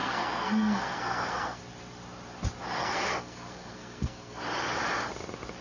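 A man breathing in through the nose in three stages to fill the lungs completely: three soft, separate inhalations with short pauses between them. There are two faint clicks in the gaps.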